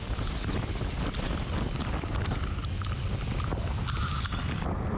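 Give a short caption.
Heavy wind noise buffeting a motorcycle-mounted camera's microphone at road speed in heavy rain, over the hiss of wet tyres throwing spray.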